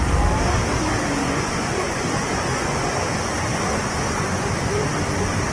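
Rain-swollen torrent of muddy floodwater rushing steadily, a continuous dense wash of water noise.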